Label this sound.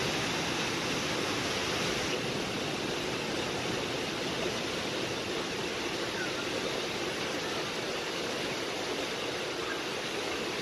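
weir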